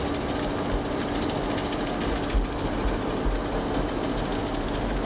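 Machinery running steadily: a dense, constant mechanical noise with one steady low hum, and a faint knock about two seconds in.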